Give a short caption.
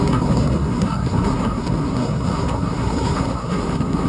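Steady wind rush and road rumble picked up by a handlebar-mounted GoPro Hero 2 on a bicycle rolling along a paved road.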